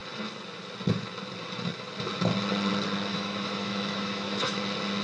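1952 Saba Freiburg W2 tube radio on shortwave being tuned, its loudspeaker giving hiss and static between stations. There is a sharp click about half a second in, a steady low tone sets in about two seconds in, and higher whistling tones come in near the end.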